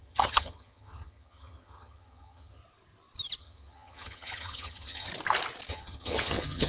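A wet cast net being pulled from shallow river water: water splashing and trickling off the mesh, building from about four seconds in. Two short sharp sounds come near the start.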